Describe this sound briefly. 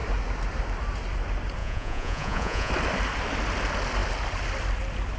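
Wind buffeting the microphone with a steady low rumble, over small waves washing onto a sandy shore that swell and ease a couple of times.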